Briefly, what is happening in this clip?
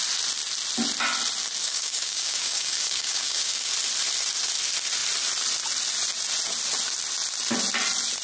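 Eggs frying on a hot, oiled steel flat-top griddle: a steady sizzle.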